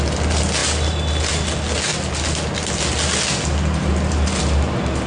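Clear plastic bag crinkling and rustling as it is opened by hand and a helmet visor is slid out, in several short crackles, over a steady low hum.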